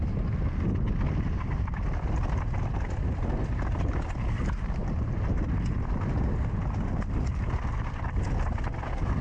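Mountain bike riding fast down a dirt trail: wind buffets the microphone over a steady rumble of the tyres, with the bike rattling and clicking over bumps and loose ground throughout.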